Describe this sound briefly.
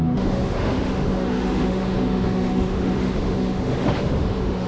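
Outboard motor on a small flats skiff running under way.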